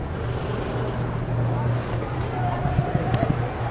Hamburg New Harbour - Creaking hawser
Creaking hawser of a boat tied to a mole in the new harbour of Hamburg.